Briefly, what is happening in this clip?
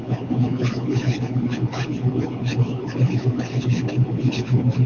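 Felt-tip marker writing on paper: a faint, quick run of short scratchy strokes as words are written out, over a low steady hum.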